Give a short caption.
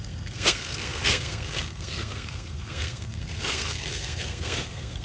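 Young macaque eating a ripe mango.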